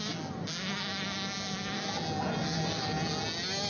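Dirt bike engines running hard as they race along the beach sand, a buzzing note that rises and falls in pitch.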